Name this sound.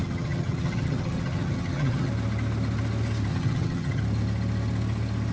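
tractor engine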